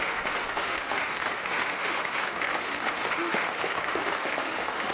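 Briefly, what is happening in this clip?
Audience applauding at the close of a talk.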